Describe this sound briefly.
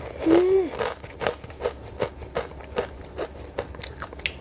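Crunchy corn tortilla (nacho) chips being bitten and chewed close to a clip-on microphone: a steady run of sharp, irregular crunches.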